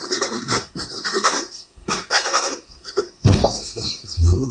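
Pencil scratching on moistened linen in a run of short, uneven shading strokes, with a sharp tap about three and a half seconds in.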